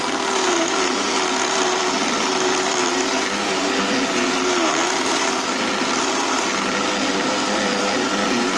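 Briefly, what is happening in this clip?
Small benchtop mini lathe's motor running, with a hand rasp scraping against the spinning wooden blank; the motor's pitch wavers and dips as the rasp bites.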